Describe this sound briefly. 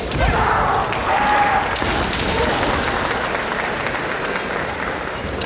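Kendo fencers shouting kiai during a bout in a large hall, with a few heavy thumps on the wooden floor.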